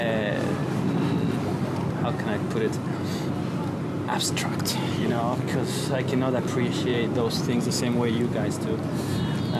Monte Alegre, Valparaíso, Chile - ghost
restaurant owner talking about hearing ghost
Región de Valparaíso, Chile, 3 December 2014, ~15:00